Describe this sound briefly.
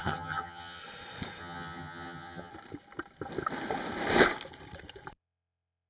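Water gurgling and sloshing as picked up by an underwater camera.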